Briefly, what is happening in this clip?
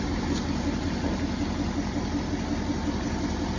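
An engine running steadily, a low even hum with no change in speed.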